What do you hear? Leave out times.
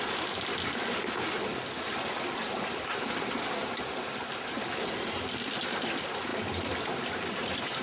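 Water washing and trickling along the stern of a sailboat sailing downwind at about three knots, rising and falling in surges with the swell. Occasional short sharp knocks are heard through it.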